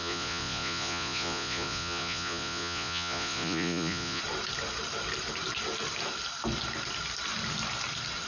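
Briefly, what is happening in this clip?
Butter melting and sizzling in a frying pan over medium heat, a steady hiss with faint crackles as it foams. A wooden spatula stirs it, knocking against the pan a few times.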